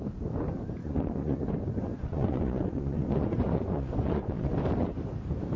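Wind buffeting the microphone in an open field, an uneven rumbling rush that rises and falls.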